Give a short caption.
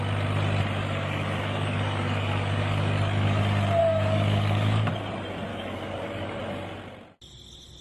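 Small DC motors of miniature toy tractors running steadily, a low hum with hiss, in two long stretches.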